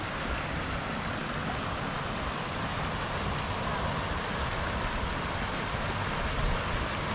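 Shallow river running over rocks beside a concrete low-water crossing: a steady hiss of flowing water, with a low, uneven rumble underneath.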